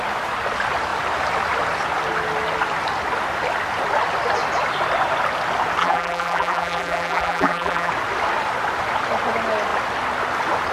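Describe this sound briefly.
Steady rushing of flowing water, like a stream.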